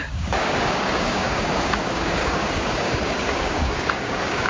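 Steady rushing of the Virgin River, an even wash of water noise that cuts in sharply about half a second in, after a brief voice.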